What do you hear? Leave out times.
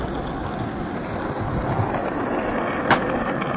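Skateboard wheels rolling steadily over rough pavement, with a handful of sharp clacks from the board scattered through.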